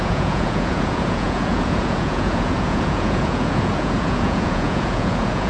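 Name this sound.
river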